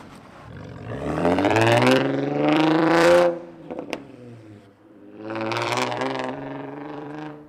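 Infiniti G35 coupe's V6 engine accelerating hard as the car pulls away from the curb, its pitch rising over a couple of seconds, then a second, steadier pull after a short drop.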